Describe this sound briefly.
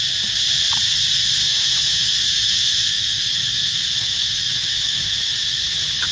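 Steady, loud chorus of insects, an even high-pitched drone made of several layered tones.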